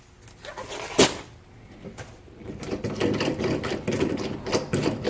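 A sharp click about half a second in. From about halfway on, a dense run of rapid clicking and rattling as a finished wooden handle is twisted off its screw-on jig at the lathe headstock.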